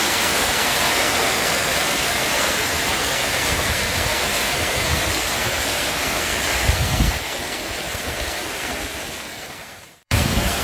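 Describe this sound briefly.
Steady heavy rain pouring onto leaves, the ground and a sheet-metal roof, a dense even hiss.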